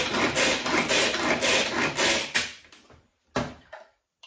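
Guy Demarle Tornado pull-cord hand chopper being worked in quick pulls, about four a second, its blades chopping hard-boiled eggs in the plastic bowl. The chopping stops a little past halfway, and two short knocks follow.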